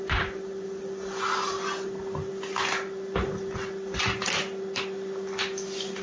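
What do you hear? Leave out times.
Studded soccer cleats (Adidas F10 TRX FG) stepping and tapping on a laminate floor.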